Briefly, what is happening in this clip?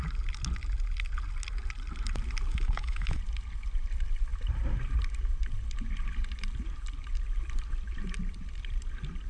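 Underwater sound heard through a GoPro camera's waterproof housing: a steady low rumble of water, scattered sharp clicks and crackles, and soft gurgling of bubbles.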